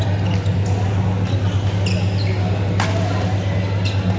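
Shuttlecock struck back and forth with badminton rackets in a doubles rally: several sharp hits, the loudest about three seconds in, with short squeaks of shoes on the court floor. A steady low hum runs under it all.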